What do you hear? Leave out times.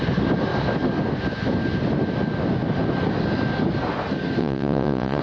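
Jet engines of a departing Boeing 787-8 at takeoff power.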